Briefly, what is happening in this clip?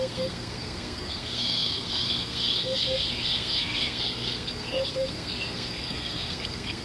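Outdoor daytime ambience: a steady high-pitched insect drone, with birds chirping and twittering on and off throughout.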